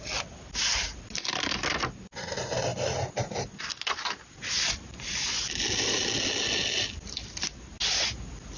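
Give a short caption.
Close-miked paper-crafting sounds: tape stickers lifted off their backing with tweezers, cut on the backing sheet with a craft knife, and smoothed onto journal paper by hand. They come as a run of short scrapes and rustles with brief pauses between them.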